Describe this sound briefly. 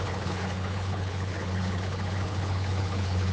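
Kubota combine harvester running as it cuts rice: a steady diesel engine drone that grows louder as the machine comes close and passes.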